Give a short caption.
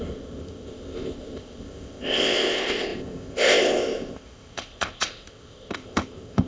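A person's breathing close to the microphone.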